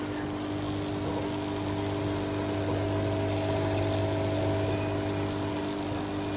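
Steady hum of an aquarium pump with a constant rush of bubbling from the air stones.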